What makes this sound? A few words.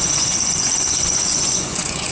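animal trill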